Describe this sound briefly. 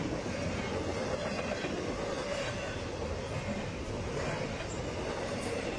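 Freight train cars rolling steadily past, a loud continuous rumble of steel wheels on rail with scattered clicks over the rail joints.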